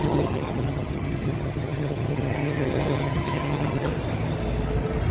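Narrow-gauge steam train riding the rails: a steady low rumble with a few faint clicks.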